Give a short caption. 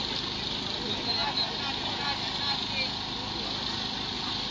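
A steady engine hum runs under the chatter of a crowd.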